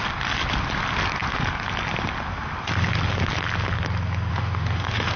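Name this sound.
rain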